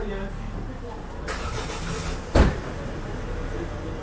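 A vehicle engine running steadily, with faint voices over it, a brief rush of hiss in the middle and one sharp thump about two and a half seconds in.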